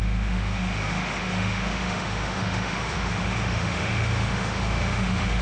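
Spirit box sweeping through radio stations: a steady hiss of radio static with a low hum underneath.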